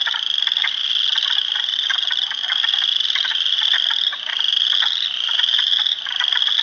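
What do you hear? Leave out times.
A dense swamp chorus of spring peepers, many frogs overlapping in a steady stream of short, high, rising peeps. Beneath them runs a lower layer of rapid clucking and trilling from wood frogs and chorus frogs.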